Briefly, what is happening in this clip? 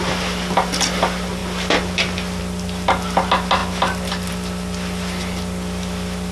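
A knife cutting the loin away from the spine of a hanging, skinned white-tailed deer carcass, with hands pulling at the meat.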